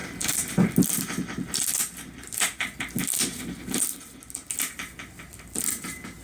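Thick, glossy slime squeezed, kneaded and pulled by hand close to a microphone, giving sharp, irregular wet pops and clicks, one or two a second.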